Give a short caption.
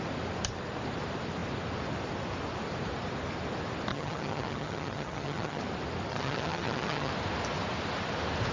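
Steady rushing of water, an even hiss with no pauses.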